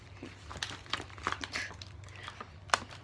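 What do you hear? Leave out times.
Handling noise close to the microphone.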